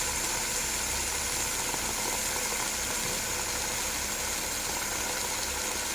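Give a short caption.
Small birds chirping in scattered spells.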